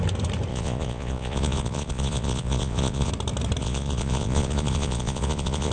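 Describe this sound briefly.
Nitrous Pro Mod drag cars' big-block V8 engines running loudly.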